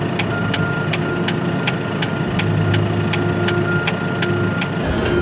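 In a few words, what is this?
turn signal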